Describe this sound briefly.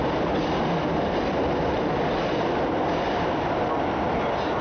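Interior running noise of an Osaka Municipal Subway Sakaisuji Line 66 series car moving through a tunnel: a steady, loud rumble of wheels on rail.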